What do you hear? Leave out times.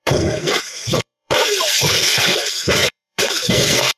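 Stream water splashing and sloshing, over and over, as a man sweeps his arms through a pool. The sound cuts out completely for short moments many times.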